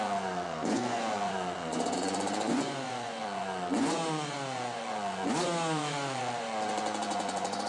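2019 Yamaha YZ125 single-cylinder two-stroke engine with an HGS exhaust pipe, revved in about six sharp throttle blips, each falling back toward idle, with a couple of brief held revs between them.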